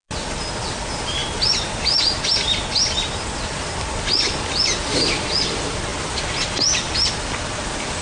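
Forest ambience with small birds giving short, high chirps in several quick runs, starting after about half a second of silence. A single sharp click sounds about six and a half seconds in.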